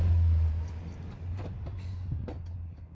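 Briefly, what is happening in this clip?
Jeep Cherokee diesel engine starting just after its glow plugs were replaced.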